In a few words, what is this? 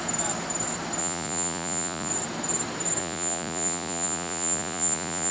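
cricket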